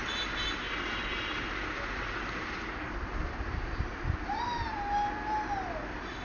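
A young child's voice: one drawn-out, wavering meow-like call of about a second and a half, a little past the middle, over steady background hiss.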